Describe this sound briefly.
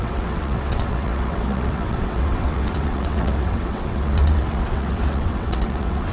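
Computer mouse button clicks, about six of them at uneven intervals. Each is a short, sharp click, mostly doubled as press and release. A faint low hum runs underneath.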